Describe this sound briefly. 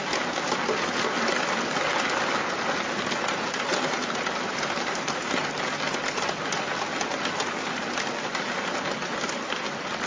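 Steady rain falling: an even hiss with many small drop ticks, holding level throughout.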